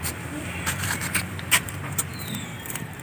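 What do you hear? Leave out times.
Small puti fish being scaled and cut against a boti blade: a string of faint, irregular clicks and scrapes.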